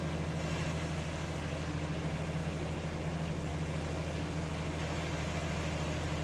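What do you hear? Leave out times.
Sawmill running steadily while sawing a large trembesi (rain tree) log, a constant low hum under a hiss.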